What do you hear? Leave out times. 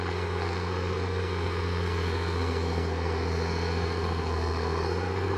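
HSM 904 forestry skidder's 150 hp 6.7-litre diesel engine running under working load.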